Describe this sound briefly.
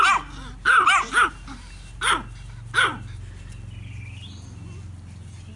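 Small terrier barking.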